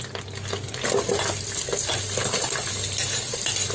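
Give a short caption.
Sliced onions frying in melted butter in a multicooker's bowl and stirred with a fork, with a run of sharp clicks and taps over a steady sizzle.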